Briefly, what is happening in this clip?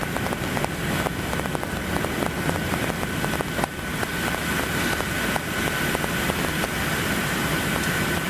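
Steady jet engine and airflow noise inside the cabin of an Airbus A380 climbing out after takeoff, with a steady high whistle-like tone over it. Frequent small crackles from the camera's microphone overloading on the loud noise.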